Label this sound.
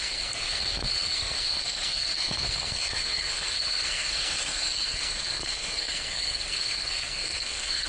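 insect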